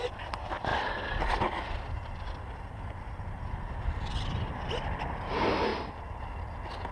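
Wind rumbling on the microphone, with scattered light knocks and rustles from a foam RC plane being handled, and a short swell of rustling about five seconds in.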